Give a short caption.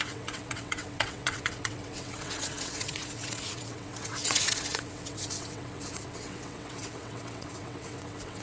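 Paintbrush brushing gel medium onto paper: soft scratchy strokes in irregular runs, with light rustling of thin rice paper as it is pressed down, over a steady low hum.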